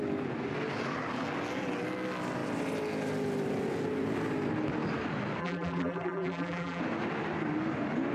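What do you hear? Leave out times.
Several Supersaloon speedway cars' V8 engines racing together, the revs rising and falling over and over as the cars slide through the turns and power down the straights.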